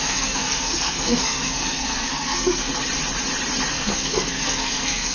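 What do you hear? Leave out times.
A large whole fish deep-frying in hot oil in a wok, giving a steady sizzling hiss with a few small pops of spattering oil.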